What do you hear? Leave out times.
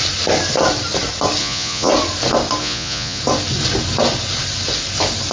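Sliced onion, capsicum and carrot sizzling in melted butter in a metal kadai.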